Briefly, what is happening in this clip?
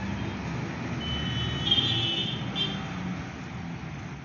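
Vehicle horns tooting over low traffic noise.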